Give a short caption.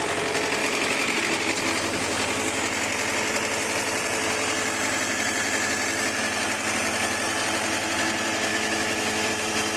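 Belarus 820 tractor's four-cylinder diesel engine running steadily at an even speed, heard close to the open engine bay.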